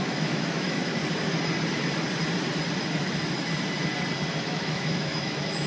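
Steady, loud rushing noise of machinery in an aircraft hangar on the flight line, with a faint steady high whine on top.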